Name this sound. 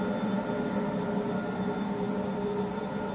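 dust extractor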